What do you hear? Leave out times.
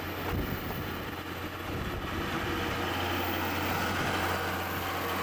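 12-series passenger coaches rolling past on the rails behind a steam locomotive pair, wheels clacking over the rail joints.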